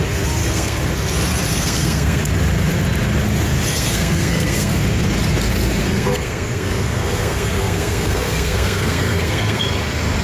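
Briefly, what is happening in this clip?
Small electric motors and gearboxes of two RC 4x4 crawlers, an MN99S and a WPL C24, whirring as they drive over grass and dry leaves, over a steady rumble of road traffic.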